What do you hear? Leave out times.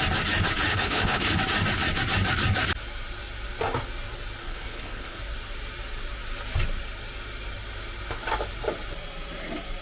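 An onion being grated.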